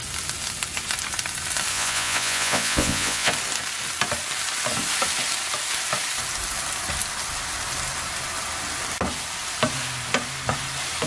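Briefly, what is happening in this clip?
Fish cake pieces and sliced onion sizzling in a nonstick frying pan, stirred with a wooden spatula that scrapes and knocks against the pan now and then.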